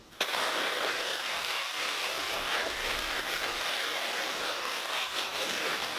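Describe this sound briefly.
Garden hose spray nozzle jetting water onto a Cuben fiber pack liner and the concrete around it, a loud spattering hiss.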